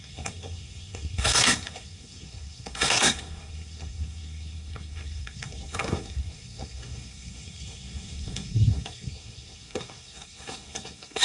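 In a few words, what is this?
knocking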